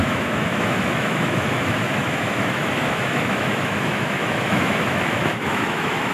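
Steady rush of the flooded Simsang river, its fast brown floodwater running high, mixed with heavy rain.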